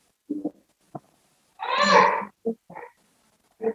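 Several short vocal sounds, the loudest a drawn-out call about two seconds in, with brief shorter sounds before and after it.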